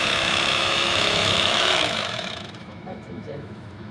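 Electric carving knife running, its twin serrated blades sawing through roast turkey with a steady motor buzz. The knife stops a little over two seconds in.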